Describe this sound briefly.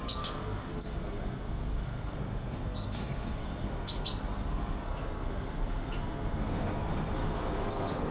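European goldfinches of the large 'major' race giving short, high chirps and call notes, scattered irregularly and sometimes in quick pairs, over a steady low background rumble.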